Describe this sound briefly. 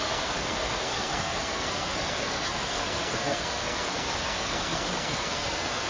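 Abbey Falls, a large waterfall in full monsoon flow, giving a steady, unbroken rush of falling water.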